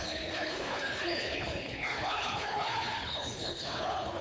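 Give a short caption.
A basketball being dribbled and bouncing on a hardwood gym floor during play. Indistinct voices of players and spectators echo in the large hall.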